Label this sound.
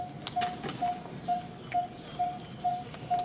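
repeated call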